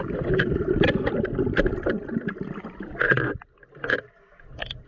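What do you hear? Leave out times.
Pool water splashing and sloshing against a handheld camera as it goes under and breaks the surface.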